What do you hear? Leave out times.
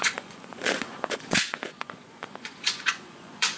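Irregular sharp clicks and knocks from an old airsoft gun being handled and worked while it is malfunctioning.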